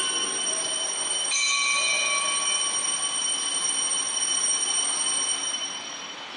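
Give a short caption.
Church altar bells rung at the consecration of the Mass, signalling the elevation of the host.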